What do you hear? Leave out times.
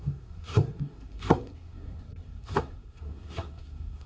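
Kitchen knife slicing a green onion (daepa) into rounds on a plastic cutting board.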